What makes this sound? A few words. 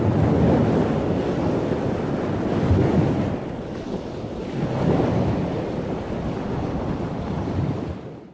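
ocean surf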